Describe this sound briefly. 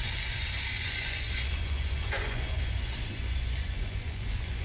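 Freight train wagons rolling past: a steady low rumble of wheels on rail.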